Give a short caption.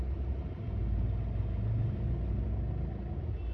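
Car engine running with a steady low rumble.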